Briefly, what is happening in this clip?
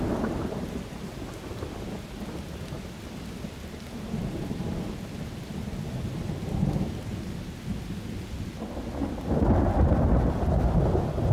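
Rolling thunder over steady rain.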